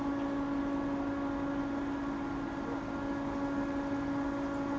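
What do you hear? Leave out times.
Steady mechanical hum of machinery: one strong low drone with several fainter, higher steady tones above it and a light hiss underneath, unchanging throughout.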